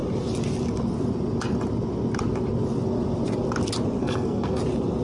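Scattered sharp clicks and knocks from handling the camera and a toy drone's remote controller, over a steady low hum.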